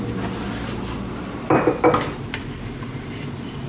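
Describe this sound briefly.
Irregular knocks, clicks and clatters of kitchen handling: a stiff stainless steel refrigerator door being tugged open, its freezer drawer pulled out and food and cookware moved about, over a low steady hum.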